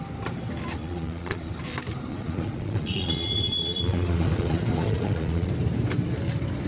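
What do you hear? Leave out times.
Steady street-traffic rumble with scattered small clicks.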